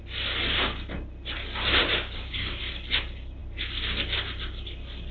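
Cat rustling and scratching at something on the floor: several short bursts of faint scratchy rustling, a few quick scrapes in between.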